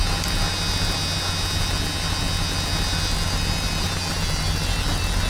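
Steady low electrical hum, mains hum, with faint hiss and a thin high whine in the recording. One small click comes under half a second in.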